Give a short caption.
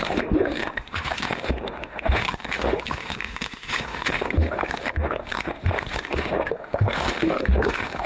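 Sea water churning and bubbling around a camera held at the surface as small waves wash over it, with irregular low thumps from the water and handling against the housing.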